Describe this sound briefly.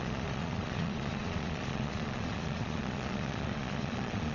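Rotex YGX2113 industrial drum wood chipper, driven by a large electric motor, running steadily while chipping wood and throwing out a stream of chips: a loud, dense, even drone.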